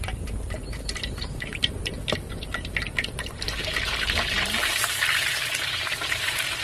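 Cooking oil pouring into a metal wok, with scattered sharp crackles. About three and a half seconds in, whole fish frying in the hot oil takes over as a steady, louder sizzle.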